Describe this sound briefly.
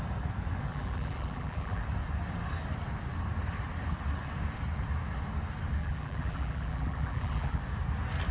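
Road noise inside a car's cabin at highway speed: a steady low rumble of tyres and engine.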